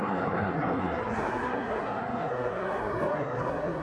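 Jet engines of a three-engined wide-body airliner rolling out on the runway after landing: a loud, steady, even rush of jet noise.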